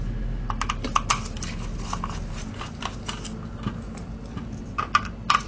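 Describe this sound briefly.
A counterfeit Logitech G304 mouse being taken apart by hand: scattered clicks, taps and clatter of its plastic shell and small screws on a rubber work mat.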